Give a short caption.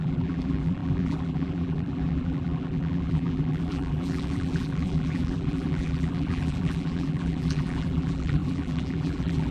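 Steady low hum of the kitchen under light cooking clatter.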